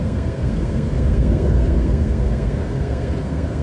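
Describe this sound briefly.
Thunder over steady heavy rain.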